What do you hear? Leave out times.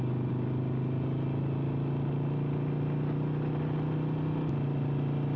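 Harley-Davidson Sportster Forty-Eight's air-cooled V-twin engine running at a steady cruising pace.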